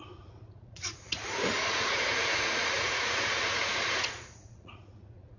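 Formula hair dryer, opened up, switched on in a test run: a click or two, then its fan motor spins up with a rising whine and runs with a steady rush of air for about three seconds before it is switched off. It runs, showing that power reaches the motor and the switch works.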